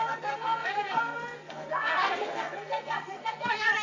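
Indistinct chatter: several voices talking and calling over one another, with a faint steady low hum beneath.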